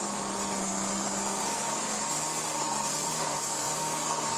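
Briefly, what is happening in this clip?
ASP 56 model aircraft glow engine running with its propeller on a test bench, being broken in on a rich fuel setting. It holds a steady high speed for most of the time.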